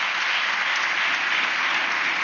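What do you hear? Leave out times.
Parliamentary deputies applauding together, a steady, sustained round of clapping from many hands.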